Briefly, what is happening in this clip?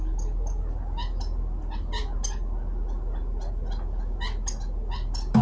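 Small birds chirping: many short, high chirps and brief whistled notes, scattered irregularly.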